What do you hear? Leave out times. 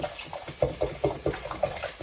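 Sprite poured from a 1.25-litre plastic bottle into a stainless steel pot.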